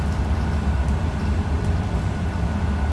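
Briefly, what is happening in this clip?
City bus running, heard from inside the passenger cabin: a steady low engine and road rumble with a faint steady whine.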